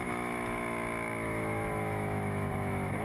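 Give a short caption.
Onboard sound of a sport motorcycle engine at full lap pace.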